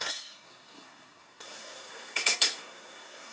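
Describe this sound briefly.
Electric drill boring into a steel box-section tube, run in four bursts, its motor whine dipping in pitch as the bit bites.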